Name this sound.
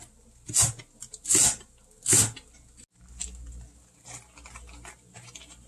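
knife chopping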